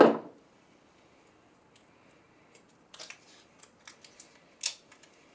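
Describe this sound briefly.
Lithium-polymer pouch cell being peeled apart by hand: crinkling of its foil pouch and wrap, with scattered sharp clicks and crackles.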